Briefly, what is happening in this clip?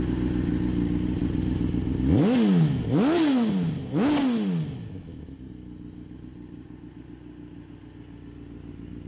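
2006 Honda CBR1000RR's inline-four engine idling steadily.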